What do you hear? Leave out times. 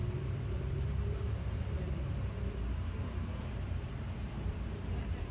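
A 2020 New Flyer Xcelsior XN40 city bus heard from inside the cabin while driving: its Cummins L9N natural-gas engine and drivetrain make a steady low rumble along with road noise. A faint whine rises and falls above the rumble.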